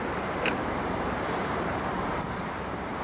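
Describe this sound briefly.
Steady rumble of road traffic on a large bridge close by, with no horn sounding.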